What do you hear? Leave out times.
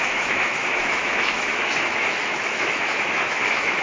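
Heavy rain falling steadily on a wooden deck and lawn: a dense, even hiss.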